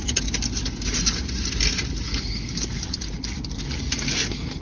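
A bite into a foil-wrapped burger, then chewing, with the foil wrapper crinkling in the hands as soft, irregular clicks and rustles over a low, steady rumble.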